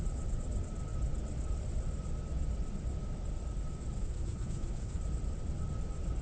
We are staying here for the night. Crickets are active and singing. At the backyard, the refinery is audible.